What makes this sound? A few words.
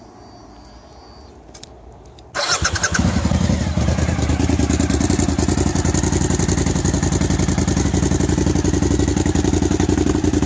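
motorcycle exhaust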